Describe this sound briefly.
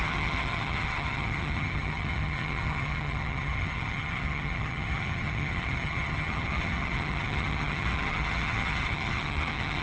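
Engine of the vehicle carrying the camera, running while it drives down the street, under a steady rush of wind and road noise.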